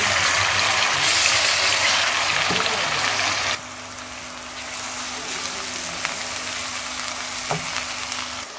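Ground onion and garlic paste sizzling as it fries in hot oil in a pan. The sizzle drops sharply in level about three and a half seconds in and carries on quieter.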